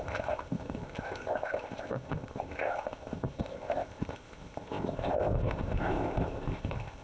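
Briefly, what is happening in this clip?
Muffled sloshing and gurgling of water heard through a GoPro's waterproof housing while swimming, coming in irregular surges.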